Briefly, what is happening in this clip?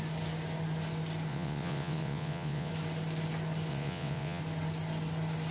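Sliced onions frying in oil in a wide black frying pan, stirred and scraped with a spatula, under a steady low machine hum that is the loudest sound throughout.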